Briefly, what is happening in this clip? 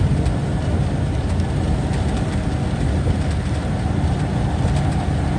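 Steady low drone of engine and road noise inside a vehicle's cab, cruising at highway speed.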